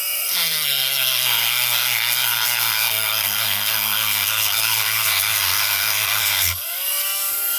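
Dremel rotary tool with a sanding drum grinding into a brass terminal block, cutting through its plating. From about half a second in, the motor note drops and wavers under load over a gritty grinding noise. Just before the end the drum is lifted off and the motor speeds back up to a higher, steady whine.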